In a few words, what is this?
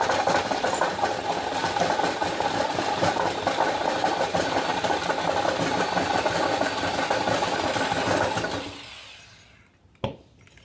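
drill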